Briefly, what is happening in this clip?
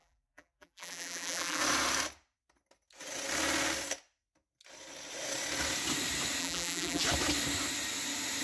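Power drill with a masonry bit boring into a concrete floor to enlarge bolt holes. It runs in three short bursts.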